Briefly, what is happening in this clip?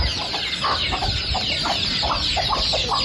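Chickens clucking, with a busy chatter of short high-pitched chirps throughout.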